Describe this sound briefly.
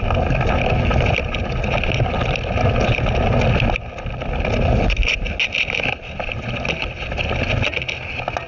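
A cyclocross bike ridden over bumpy, muddy grass, heard from a handlebar-mounted camera: a steady low rumble of wind and ground noise on the microphone, with frequent clicks and rattles as the bike jolts over rough ground.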